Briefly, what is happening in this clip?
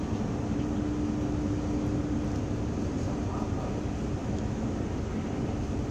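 Steady drone of a small tanker under way: a constant engine hum over the rush of wind and sea.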